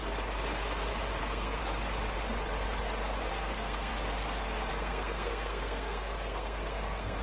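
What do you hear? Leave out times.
Livestock truck's engine idling, a steady unbroken drone.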